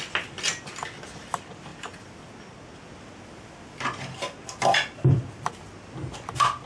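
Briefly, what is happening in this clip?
Metal parts of a small model steam traction engine clinking, knocking and scraping as it is handled and turned over on a wooden workbench.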